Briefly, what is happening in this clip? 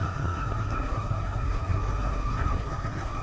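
Royal Enfield Interceptor 650's parallel-twin engine pulling the bike along a rough dirt track, its low-down torque carrying it through. A steady whine sits over a deep rumble.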